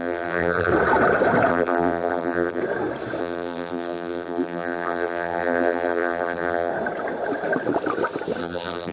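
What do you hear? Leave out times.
Underwater sound of a scuba diver breathing through a regulator.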